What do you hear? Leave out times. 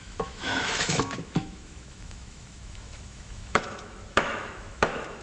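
Rock and rubble being dug and struck with a hand tool.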